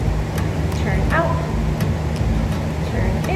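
A steady low rumble with a few faint, muffled voice-like calls over it.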